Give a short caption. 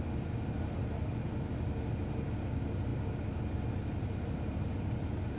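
Cummins ISL9 diesel engine of a 2011 NABI 40-SFW transit bus, heard from on board.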